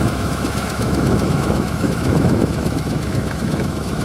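Tractor engine running steadily with a low rumble as it pulls a boom crop sprayer across a field.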